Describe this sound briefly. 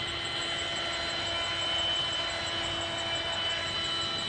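Handheld vacuum running with a steady whine as it sucks honey bees out of the hive into its sample jar.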